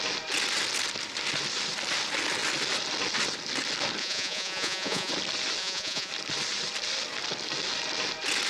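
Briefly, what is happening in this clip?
Wrapping paper being torn and ripped off gift boxes by hands: a continuous crackling rustle of paper.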